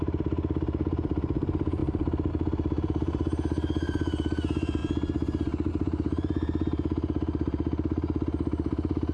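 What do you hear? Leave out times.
Motorcycle engine running at a steady speed.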